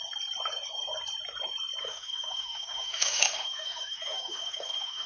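Dry sticks handled and laid on a woodpile, faint rustling throughout, with a short clatter of wood knocking on wood a little over two and a half seconds in. A faint steady high hum runs underneath.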